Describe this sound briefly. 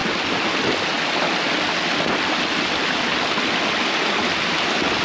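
Mountain stream flowing over rocks: a steady noise of running water.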